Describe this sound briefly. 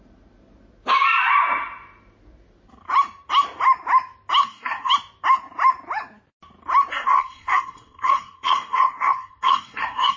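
Chihuahua barking.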